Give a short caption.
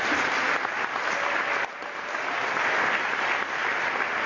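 Audience applauding, breaking out suddenly and carrying on steadily.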